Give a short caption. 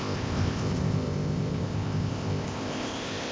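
Street traffic: a steady wash of car engine and tyre noise.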